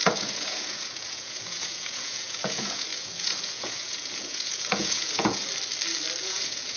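Rice frying in butter in a large nonstick skillet over medium heat: a steady sizzle, while a wooden spoon stirs and chops the rice, knocking and scraping against the pan at irregular moments.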